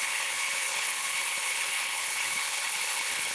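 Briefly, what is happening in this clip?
Small Stihl chainsaw running steadily at a constant high pitch while carving into cypress wood.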